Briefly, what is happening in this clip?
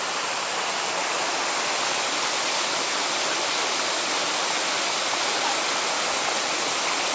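Mountain stream cascading over smooth rock slabs: a steady rush of white water, unbroken throughout.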